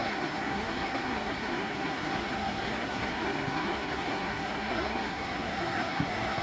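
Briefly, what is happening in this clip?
Utility bucket truck's engine running steadily to power the hydraulic boom as it lowers a pole-top transformer.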